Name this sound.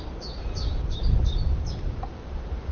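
songbird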